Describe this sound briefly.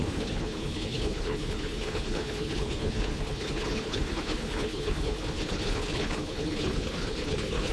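Copper Range Railroad No. 25 steam locomotive running under way, heard from inside its cab: a loud, steady din of the running engine and wheels on the rails.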